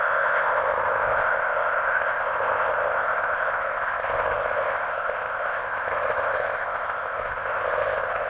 CILAOS 3 MARES - 20190119 11h25 CILAOS 3-mares
Réunion, 19 January 2019, ~23:00